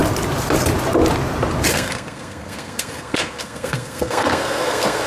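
Footsteps and a door being opened and shut: a string of scattered knocks and clicks, about seven in all.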